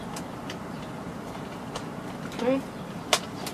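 Light handling clicks as a charging cable is unplugged from a phone and plugged into a mirror, over a steady background hiss, with two sharper clicks near the end.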